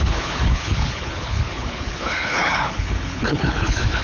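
Wind buffeting the microphone in low, uneven gusts, with a short hiss a little past halfway through.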